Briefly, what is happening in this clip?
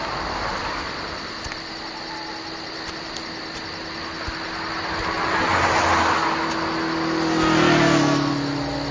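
Night roadside ambience: vehicles pass one after another, each a swell of road noise that rises and fades.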